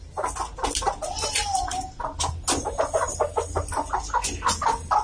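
Chickens clucking: a run of short clucks, with one drawn-out call about one and a half seconds in.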